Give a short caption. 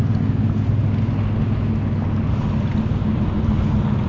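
Boat motor running steadily at low speed.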